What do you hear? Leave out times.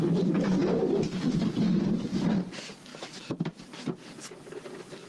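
Light taps and knocks from a long-handled brush working epoxy into seam tape inside a cedar-strip kayak hull.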